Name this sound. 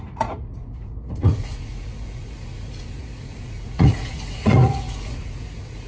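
kitchen tap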